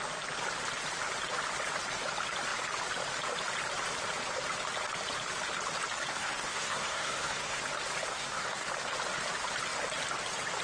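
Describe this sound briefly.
Shallow stream babbling over rocks: a steady rush of flowing water with many small splashes and droplets.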